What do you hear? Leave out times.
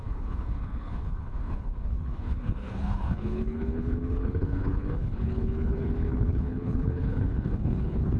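Honda VFR 800's 90° V-four engine accelerating through the gears.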